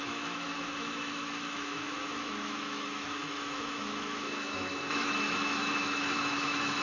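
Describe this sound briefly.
Kitchencook stand mixer running steadily with its whisk, beating eggs and sugar until they turn pale and thick.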